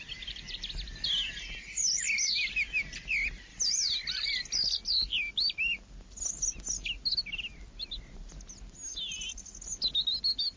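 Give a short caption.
Recorded birdsong from a bird-sound LP.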